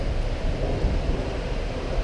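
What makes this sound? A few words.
siren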